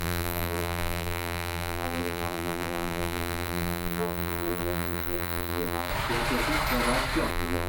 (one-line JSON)
{"title": "Zhongshan District, Taipei City - soundwalk", "date": "2012-11-09 13:38:00", "latitude": "25.05", "longitude": "121.54", "altitude": "11", "timezone": "Asia/Taipei"}